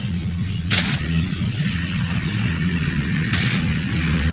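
Small birds chirping in short, high notes, singly and in a quick run of several near the end, over a steady low rumble that cuts off suddenly near the end. Two brief noisy bursts, one about a second in and a longer one later.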